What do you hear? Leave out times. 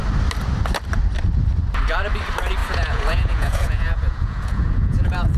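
A loud, unsteady low rumble of wind and passing road traffic.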